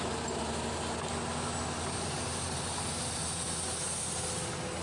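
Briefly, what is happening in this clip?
Komatsu PC200 long-arm excavator's diesel engine running under working load, with a steady whine over the engine that shifts a little in pitch as the arm moves.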